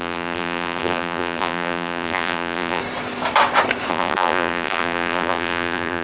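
A few faint strokes of a marker on a whiteboard, then a handful of short, sharp clicks and knocks in the second half as the writer moves away from the board. A low steady hum runs underneath.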